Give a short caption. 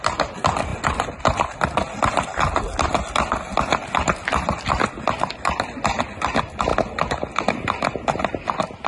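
A horse's hooves clip-clopping on an asphalt road in a quick, even rhythm under a rider.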